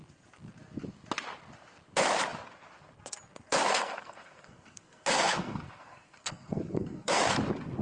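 Four loud handgun shots fired at a steady pace, about one and a half to two seconds apart, each with a short trailing echo, and a couple of fainter cracks between the first shots.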